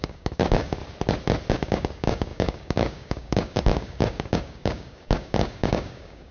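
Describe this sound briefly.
Lesli Exploding Eagle 146-shot firework battery firing.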